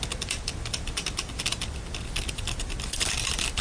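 Irregular light crackling and clicking, busier near the end, as an artificial flower with shiny foil-like petals is handled close to the microphone.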